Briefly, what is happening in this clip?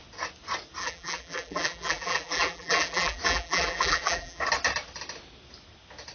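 Knurled metal cap nut being screwed by hand onto the threaded stud atop the nickel-plated hood of a Hasag 351 L petrol pressure lamp.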